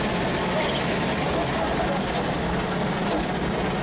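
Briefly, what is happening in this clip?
Rally car engine running hard at fairly steady revs, heard from inside the stripped cabin along with loud road and drivetrain noise as the car drives down a stage at speed.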